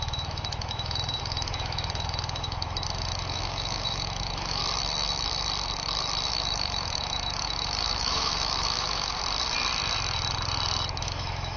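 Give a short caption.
Steady outdoor background noise.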